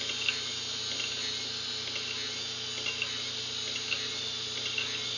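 Open 1997 Fujitsu 2.4 GB hard drive running with its lid off: a steady hum and whine from the spinning platters, with a few faint ticks as the read-write head arm shifts over the pitted platters. The drive is wrecked: its platters are deeply pitted and its head is thought to be ground down, so nothing can be read from it.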